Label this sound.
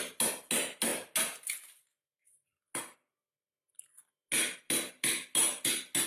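frost scraping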